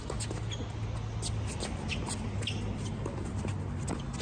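Tennis rally on an outdoor hard court: sharp pops of rackets striking the ball and the ball bouncing. The loudest hits come about a third of a second in and again just before the end, with quieter ones from the far side of the net between them and shoes scuffing on the court.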